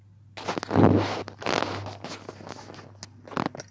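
Rustling and rubbing handling noise, loudest about a second in, followed by a couple of sharp clicks near the end.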